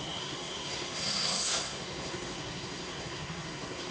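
A brief scraping rasp about one and a half seconds in, from an aluminium frame profile sliding against the metal work table, over a steady low hum.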